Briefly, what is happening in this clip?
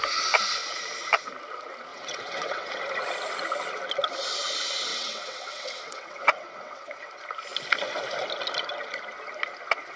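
Scuba diver breathing through a regulator underwater.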